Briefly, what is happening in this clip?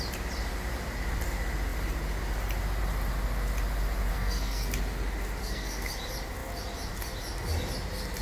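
Motor traffic on a town street.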